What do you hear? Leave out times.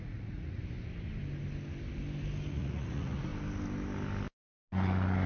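Steady engine noise with a low hum.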